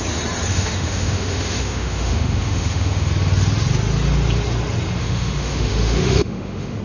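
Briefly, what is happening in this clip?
Street traffic.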